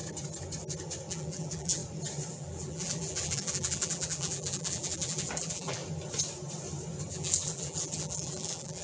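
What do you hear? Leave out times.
Black pepper being dispensed from a pepper container onto fish fillets on aluminium foil: fine, irregular ticking as the grains land on the foil, over a steady low hum.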